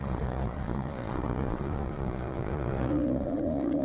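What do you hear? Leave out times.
Dirt bike engine under way on a dirt trail, its revs rising and falling again and again as the rider rides through the gears, over steady wind rush.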